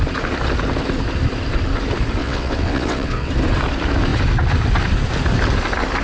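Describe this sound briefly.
Downhill mountain bike riding fast over a rocky dirt trail: a continuous rumble of knobby tyres on loose stones and roots, with the bike rattling and wind buffeting the action camera's microphone.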